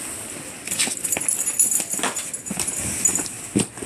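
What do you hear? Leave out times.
Hands rubbing and sliding over a glossy cardboard box.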